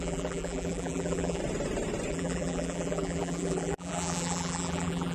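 John Deere 5305 tractor's three-cylinder diesel engine running steadily, heard from the driver's seat. The sound cuts out abruptly about three and a half seconds in and again briefly near the end.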